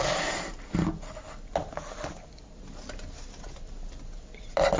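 Plastic Play-Doh tubs handled and set down on a wooden table: a brief scraping rustle, a couple of light knocks, then a sharper knock near the end.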